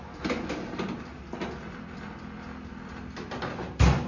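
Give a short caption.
A metal roasting tray clanks and scrapes as it is slid onto the wire rack of a Kenwood countertop electric oven.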